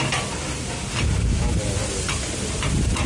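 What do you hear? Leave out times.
Lever-type grease gun being pumped by hand into a truck's leaf-spring shackle pin, giving irregular sharp clicks from the lever and plunger over a steady low rumble.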